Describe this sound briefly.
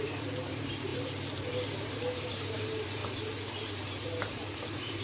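Chopped tomatoes sizzling and bubbling as they cook down in a non-stick wok on a gas stove, stirred with a wooden spatula, over a steady low hum.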